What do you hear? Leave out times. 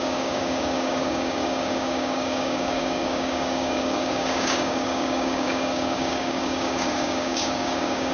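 Macintosh Plus running idle with its internal SCSI hard drive spinning: a steady hum made of several tones, with a dozen or so faint clicks scattered through it.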